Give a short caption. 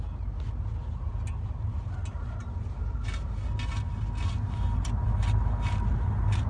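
A knife blade digging and scraping into grassy soil.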